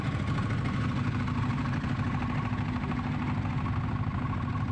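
Trailer-mounted generator set's engine running steadily at constant speed: a continuous low engine pulse with a thin steady high tone over it.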